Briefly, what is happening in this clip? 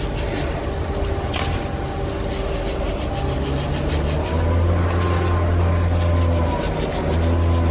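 Salt rubbed between fingertips and sprinkled in pinches over cut eggplant halves: a fine, rapid, gritty crackle of grains, over a low steady hum.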